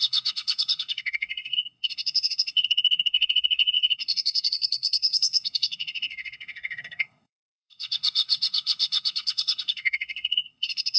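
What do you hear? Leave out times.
Cucak ijo (green leafbird) singing loudly in repeated phrases: rapid buzzy trills alternating with steady, high whistled notes, each phrase broken by a brief pause.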